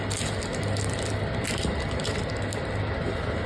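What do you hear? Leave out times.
Sticker sheets and a clear plastic keychain bag crinkling and rustling as they are handled and shuffled, with scattered short, sharp crackles over a faint steady low hum.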